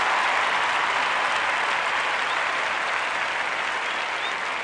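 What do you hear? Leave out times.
A crowd applauding, a dense steady clatter of clapping.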